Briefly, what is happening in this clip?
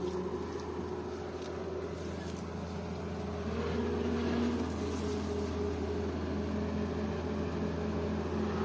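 Diesel engines of a rice combine harvester and the tractor towing it, running steadily.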